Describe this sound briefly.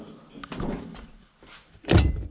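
Dull thunks and knocks of gear being picked up and handled, in several bunches.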